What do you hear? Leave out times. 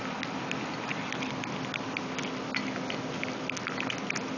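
Seven-week-old Boston Terrier puppy eating dry kibble from a ceramic bowl.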